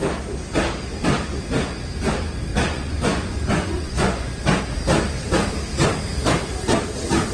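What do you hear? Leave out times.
Steam locomotives 3801 and 3526 running tender-first past at close range, with a steady hiss of steam.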